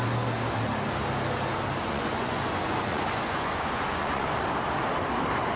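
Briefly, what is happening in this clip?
Steady road traffic noise from passing cars.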